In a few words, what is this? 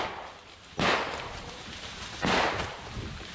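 gunshot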